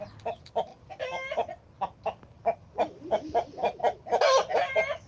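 Chickens clucking, short calls coming about three a second, with two longer, louder calls: one about a second in and the loudest near the end.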